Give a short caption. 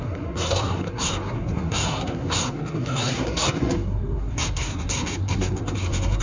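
Felt-tip marker tip scratching and rubbing across paper in short, quick colouring strokes.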